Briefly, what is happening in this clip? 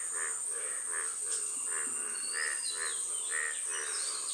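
Several songbirds chirping and singing in a busy chorus.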